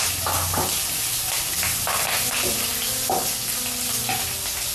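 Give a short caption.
Chopped onions sizzling in hot oil in a non-stick kadai, with a wooden spatula scraping and knocking against the pan as they are stirred.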